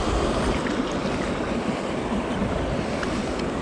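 Steady rushing of river water, with wind buffeting the microphone and a few faint clicks.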